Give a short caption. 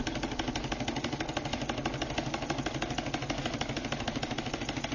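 Homemade four-cylinder solenoid engine running.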